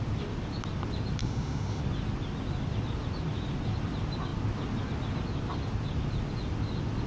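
Mallard ducklings peeping, a steady stream of short high peeps. A sharp click sounds about a second in, with a second one just after.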